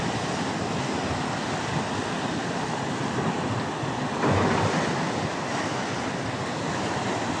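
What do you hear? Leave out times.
Sea surf washing and foaming over shoreline rocks: a steady rush of churning water.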